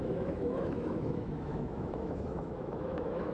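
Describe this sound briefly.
Turbine-powered unlimited hydroplanes racing at high speed: a loud, steady engine noise with a wavering tone.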